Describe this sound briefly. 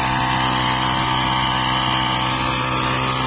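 The small petrol engine of a backpack power sprayer running steadily at high speed.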